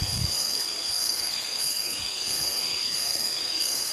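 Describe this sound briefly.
Insects shrilling steadily in a high, even whine.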